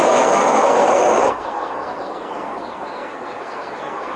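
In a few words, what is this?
train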